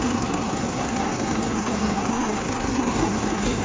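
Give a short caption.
Iseki TA337 tractor's four-cylinder diesel engine running steadily at low revs, with no change in pitch.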